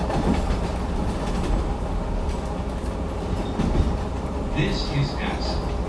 Jefferson Park, Chicago, IL, USA - CTA Blue Line train from Jefferson Park to Addison
Part of my morning commute on a Blue Line train beginning at Jefferson Park CTA station, through Addison station. Each station on this excerpt sits in the meridian of Interstate 90, known locally as the Kennedy Expressway.
Tascam DR-40.